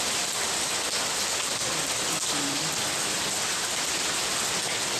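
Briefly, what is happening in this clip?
Steady rain falling.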